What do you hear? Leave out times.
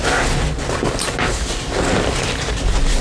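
Ripstop nylon of a Matador Beast 28 packable backpack rustling as the pack and its shoulder straps are handled and turned over.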